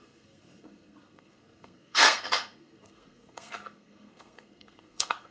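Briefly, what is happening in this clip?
Small cardboard box being sealed by hand with a thin strip of adhesive tape.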